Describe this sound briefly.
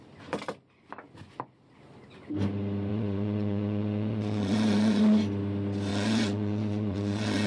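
Wood lathe motor starting up and running with a steady hum while a hand-held gouge cuts a spinning wooden scythe-nib blank, giving an uneven scraping, rasping cutting noise.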